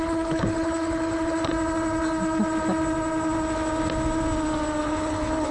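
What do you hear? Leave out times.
Walkera Runner 250 racing quadcopter's motors and propellers humming at a nearly steady pitch in flight, with a few faint ticks.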